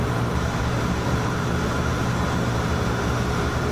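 Laser cutter running while it cuts a plywood sheet: a steady machine hum that cuts in suddenly just after the start.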